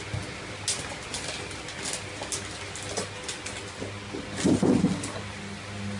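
Scattered light clicks and taps, with a sharp click about half a second in and a louder, longer noise about four and a half seconds in.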